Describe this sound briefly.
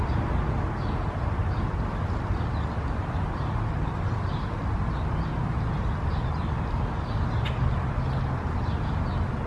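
Steady outdoor background noise: a low hum under an even hiss, with faint short high chirps scattered through it.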